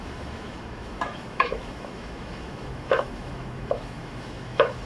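Wooden spoon stirring carrots, onions and flour in a pot, knocking against the pot about five or six times at uneven intervals.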